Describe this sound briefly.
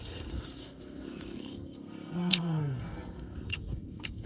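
Close-up eating sounds of grilled pig tail: biting and chewing the meat off the bone, with many sharp wet mouth clicks and smacks scattered through.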